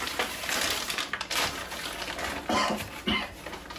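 A man coughing and gagging on a mouthful of food into a paper bag held to his mouth, in a string of rough bursts with two hard coughs about two thirds of the way through.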